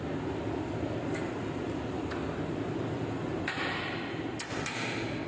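Steady low hum of workshop machinery, with a few light clicks and a short rustle about three and a half to four and a half seconds in as small parts are handled.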